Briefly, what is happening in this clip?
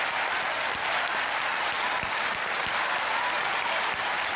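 Studio audience applauding steadily, a dense wash of many hands clapping.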